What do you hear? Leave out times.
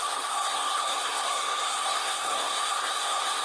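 Radio-controlled scale model wheel loader (FAUN F 2010) running its electric motors while it carries a large rock in its bucket: a steady, even whine with one strong tone and fainter higher ones.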